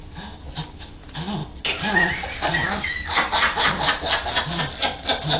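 A back scratcher raking quickly over a pug and border terrier mix's back, about three or four strokes a second, with short low grunts from the dog.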